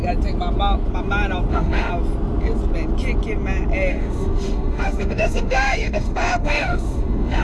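Steady rumble of a car driving, heard from inside the cabin, with a woman's voice over it.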